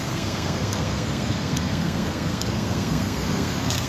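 Steady city street traffic noise heard from a moving rider, with a low rumble throughout, a few faint ticks, and a short sharp knock near the end.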